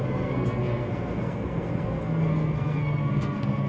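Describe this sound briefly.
Cabin noise of an E257-500 series electric express train running in the tunnel into Tokyo's underground terminus: a steady rumble and rail noise with faint shifting motor tones.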